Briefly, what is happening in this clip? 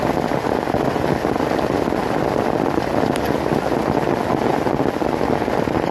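Heavy rain falling steadily, a dense crackle of drops striking the ground and surfaces close by.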